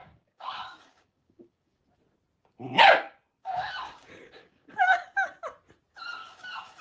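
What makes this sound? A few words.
dog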